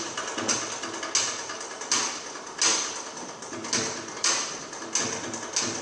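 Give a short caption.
Trumpet played with extended technique.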